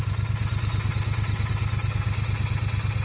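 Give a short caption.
Triumph Bonneville T100's parallel-twin engine idling steadily, with no revving.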